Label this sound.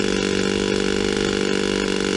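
model engine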